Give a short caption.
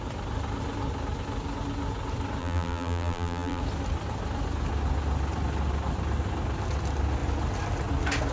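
Hyundai dump truck's diesel engine running steadily as the truck creeps forward with its tipper bed raised, unloading soil.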